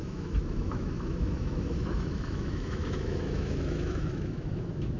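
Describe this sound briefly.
Small river ferry's motor running at the landing, a steady low rumble.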